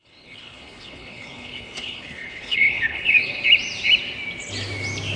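Birds chirping: many short, high chirps repeating over one another, fading in after about a second of silence. A faint low hum comes in near the end.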